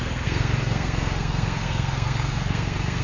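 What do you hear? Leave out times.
Outdoor ambience.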